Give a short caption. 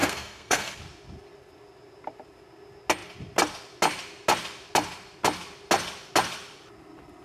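Hammer blows tapping a window mull bar sideways to take up excess room in the width of the opening: a few light taps.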